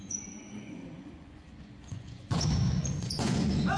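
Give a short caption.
Volleyball play on a hardwood gym floor: two soft thuds, a few short high sneaker squeaks.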